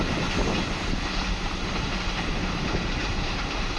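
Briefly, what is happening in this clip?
Electric suburban train running past below.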